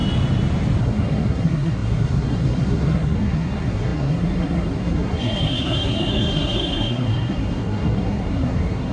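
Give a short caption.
City street traffic: a steady rumble of passing vehicles.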